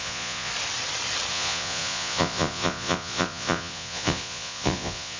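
Chicken and vegetables sizzling in a frying pan. From about halfway through, a quick run of clicks and scrapes as a slotted spoon knocks against the pan while the stir-fry is stirred and folded.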